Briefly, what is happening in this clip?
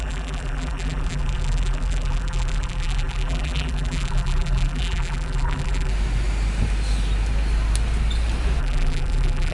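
Steady low engine and road rumble heard from inside a moving car in traffic.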